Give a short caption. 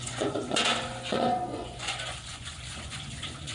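Metal washbasin knocking and scraping on a wet concrete floor.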